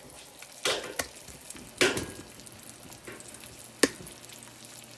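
Kitchen utensil and frying pan knocking and scraping as a small pizza is moved into the pan: a knock about a second in, a louder clatter and scrape about two seconds in, and a sharp click about four seconds in.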